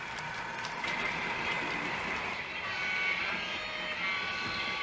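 OO gauge model diesel locomotive running with its DCC sound decoder playing diesel engine noise, along with the wagons rolling over the track. A few thin high tones join about three seconds in.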